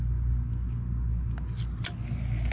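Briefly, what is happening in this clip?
Steady low rumble on the microphone.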